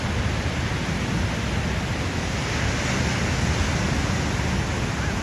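Ocean surf breaking and washing up the beach, a steady rushing that swells a little about two and a half seconds in, over a low rumble of wind on the microphone.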